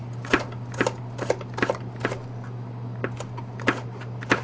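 Chef's knife slicing a bell pepper on a plastic cutting board: irregular knocks of the blade hitting the board, about two a second, with a short pause a little past the middle. A steady low hum runs underneath.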